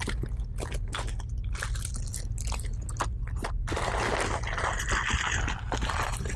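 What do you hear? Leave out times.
Bubble wrap and a paper padded mailer being handled and unwrapped: irregular crinkling and crackling with scattered sharp clicks.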